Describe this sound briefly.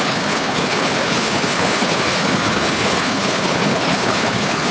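Steady rushing of a motor boat's churning wake water behind the stern, mixed with strong wind over the boat.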